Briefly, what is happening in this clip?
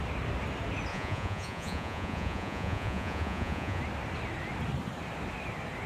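Outdoor ambience: a steady low rumble, with short bird chirps now and then.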